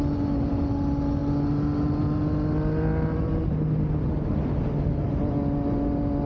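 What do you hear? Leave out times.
Yamaha MT-09's three-cylinder engine through an Akrapovic exhaust, running under way with the engine note steady apart from small steps in pitch.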